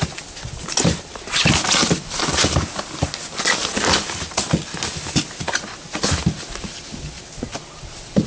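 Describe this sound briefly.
Kittens scrambling around a pop-up fabric play tent: scratchy rustling and crinkling of the tent fabric, claw scrapes and light paw taps on the floor. The clawing gets louder and busier in the last part as a kitten climbs up the side of the tent.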